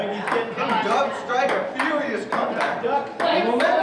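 Table-tennis rally: the ball clicks sharply off the paddles and the Kettler table in a quick back-and-forth series, about two hits a second, with spectators' voices in between.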